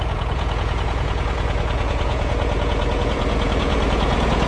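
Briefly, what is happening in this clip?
John Deere 730 Diesel's two-cylinder diesel engine running steadily under load, pulling a culti-mulcher through plowed ground.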